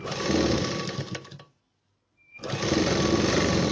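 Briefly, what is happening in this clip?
Electric tailoring sewing machine stitching a seam in cotton blouse fabric in three runs.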